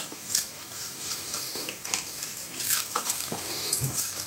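Yorkshire terrier gnawing boiled corn off the cob: faint, irregular small clicks and crunches of teeth on kernels.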